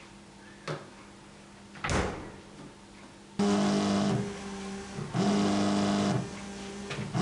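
A fridge door knocks shut, then an iPhone vibrates on a hard surface in three buzzes of under a second each, rattling against it: an incoming call.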